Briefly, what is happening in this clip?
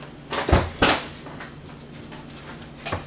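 Scattered light knocks and clicks, about eight of them, as a metal trussing needle is worked through a whole stuffed snapper on a wooden cutting board to sew it shut, over a steady low hum.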